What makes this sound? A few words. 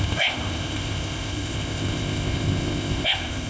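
dog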